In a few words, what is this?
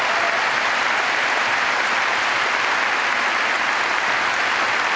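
audience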